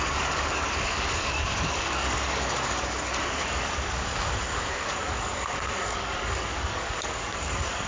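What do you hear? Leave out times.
Outdoor ambience: a steady low rumble of distant road traffic under an even hiss.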